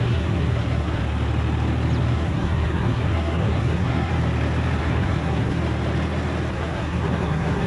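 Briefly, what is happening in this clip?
Sonalika DI 50 tractor's diesel engine running steadily under load, driving a rotavator that churns through wet paddy mud.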